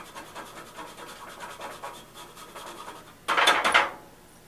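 Fresh jalapeño rubbed across a hand grater: a quick run of rasping scrapes, several a second, then a louder burst of noise lasting about half a second, about three and a half seconds in.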